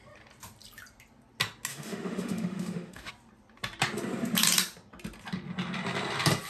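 Small toy ambulance rolled by hand across a hard plastic surface, its wheels and little gear motor whirring in three strokes, each starting suddenly and lasting about a second.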